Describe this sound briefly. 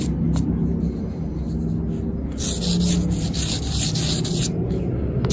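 Marker pen scratching across the rough steel face of an anvil, marking the high spots to be ground down.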